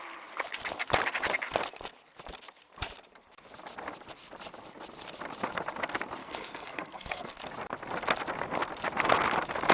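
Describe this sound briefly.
Mountain bike ridden fast over rough, dry grass, heard from a helmet camera: tyre noise with a dense rattling and clicking of the bike and camera.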